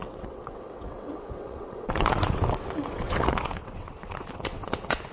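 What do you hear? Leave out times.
Crinkling of a clear plastic raincoat with scattered handling clicks and knocks, over a faint steady hum.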